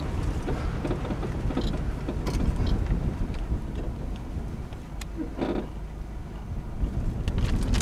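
Holden EH wagon driving along, heard from inside the cabin: a steady low rumble of its straight-six engine and tyres with wind noise, and a few short rattles.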